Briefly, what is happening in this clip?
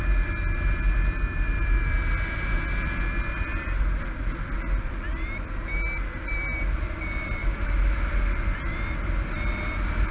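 Paragliding variometer beeping over loud wind rush on the microphone.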